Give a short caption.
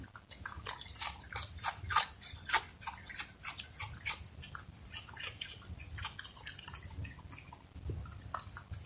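An opossum and a raccoon chewing and crunching food, a quiet, irregular run of many small crunches and clicks.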